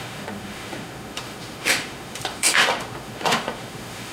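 A handful of short, sharp clicks and taps, spaced roughly a second apart, with the loudest a close pair about two-thirds of the way through.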